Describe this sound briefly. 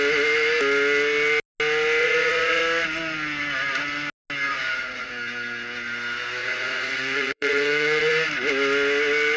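Race car's Kohler engine heard from the cockpit, accelerating hard out of a slow corner and rising in pitch through a series of quick upshifts.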